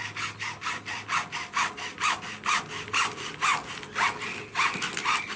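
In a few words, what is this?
hacksaw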